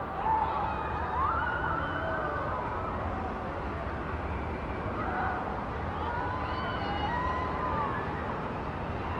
berlin, voltairestr. - distant christmas market
sunday evening, sound of the nearby christmas market in an inner courtyard